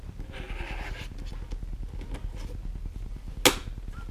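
Handling noises: a short rustle about half a second in and a single sharp knock a little before the end, over a steady low rumble.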